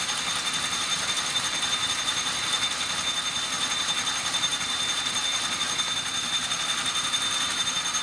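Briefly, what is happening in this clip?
Small metal lathe running steadily as its chuck spins a brass bushing under the cutting tool, a constant mechanical whir with a steady high whine.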